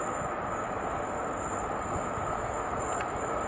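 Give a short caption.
Work train with ballast hopper wagons passing on the track: a steady rumble of wheels running on the rails, growing slightly louder.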